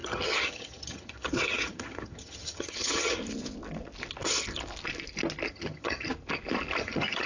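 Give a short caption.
Close-miked mouth sounds of eating barbecue chicken wings and cheesy pizza: chewing and biting with many quick crunchy crackles.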